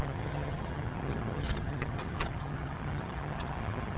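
Loosened plastic dashboard trim bezel and wiring connectors being handled behind it: a low thump about a second in, then several sharp plastic clicks and rattles, over a steady low rumble.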